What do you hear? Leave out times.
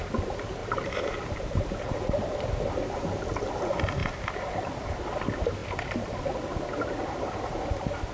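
Muffled underwater gurgling and sloshing of sea water around a submerged camera in shallow water, with irregular crackling and a steady low hum underneath.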